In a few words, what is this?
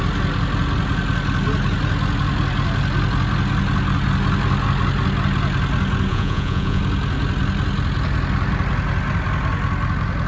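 truck engine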